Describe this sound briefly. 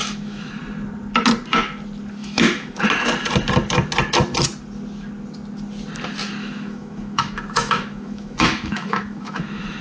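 Small screws being unscrewed from an aluminium drive tray with a precision screwdriver: scattered clusters of light metallic clicks and ticks, separated by quieter stretches.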